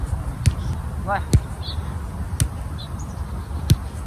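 Soccer ball being passed back and forth on grass: four sharp thuds of foot striking ball, the loudest about one and a half seconds in and just before the end.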